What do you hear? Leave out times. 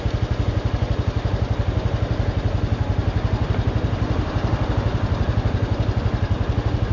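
Motorcycle engine running with a low, steady rumble, idling while the bike stands still for most of the stretch.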